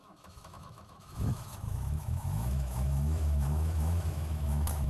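Motorcycle engine catching about one and a half seconds in, then running loud with a deep, steady note.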